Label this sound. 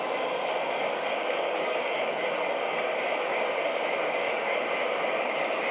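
model train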